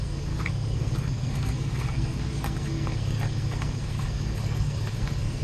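Golden retriever crunching and chewing Wheat Thins crackers picked up off concrete, in short irregular crunches. A steady low hum runs underneath.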